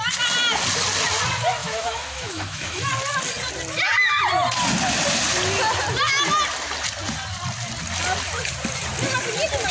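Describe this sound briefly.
Children splashing and swimming in a swimming pool, with children's voices calling and chattering over the splashing throughout.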